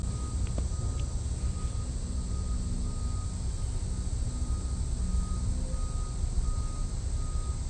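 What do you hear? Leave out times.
Insects singing in summer woods: a steady high-pitched drone.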